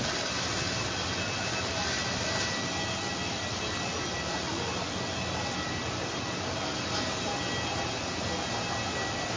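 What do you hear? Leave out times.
A parked jet airliner running: a steady low drone with a constant high-pitched whine. Voices murmur underneath.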